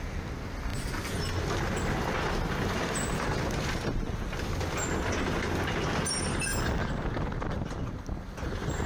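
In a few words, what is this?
excavator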